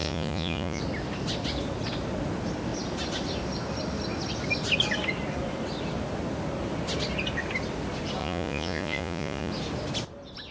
Oases SN
Atmo in Al Ain oases. very quiet atmosphre with birds and pigeon, UAE
pigeons, ambient, Al, morning, quiet, birds, Ain, Atmo, field-recording, atmosphre, UAE, oases